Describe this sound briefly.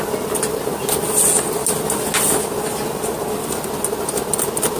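Scattered light clicks and taps of clear acrylic hamster-cage pieces being handled and fitted together, over a steady background hum.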